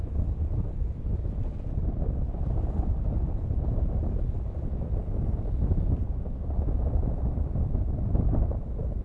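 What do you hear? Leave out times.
Wind rushing over the microphone of a camera mounted on a moving mountain bike, a steady low rumble.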